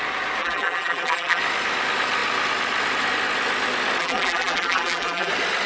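International 1456 Turbo tractor's turbocharged six-cylinder diesel engine running steadily as the tractor is driven slowly, with a steady high whine over the engine note.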